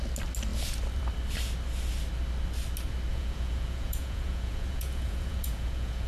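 Computer mouse clicking: about a dozen sharp single clicks, scattered unevenly, some in quick pairs, over a faint steady low hum.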